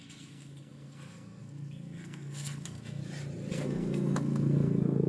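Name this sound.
shovel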